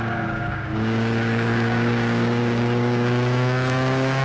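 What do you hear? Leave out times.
Small race car's engine heard from inside its cabin, running hard around an oval. It speeds up steadily down each straight.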